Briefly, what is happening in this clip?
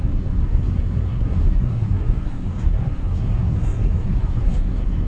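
Inside a pickup truck's cab while driving slowly on a rough dirt track: a steady low rumble of engine and road noise.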